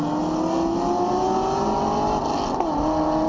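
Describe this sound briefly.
Holden VF SV6 ute's 3.6-litre V6 under hard acceleration, its pitch climbing through each gear and dropping back at the upshifts.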